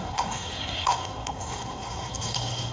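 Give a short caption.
Scattered light clicks and taps, about half a dozen.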